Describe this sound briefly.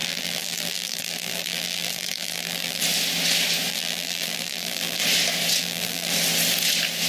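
Thin Bible pages being leafed through by many people at once: a congregation turning to a passage.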